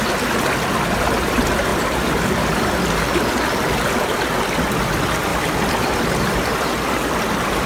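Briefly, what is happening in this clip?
Small forest brook running and trickling beneath shelves of ice: a steady, even rush of flowing water.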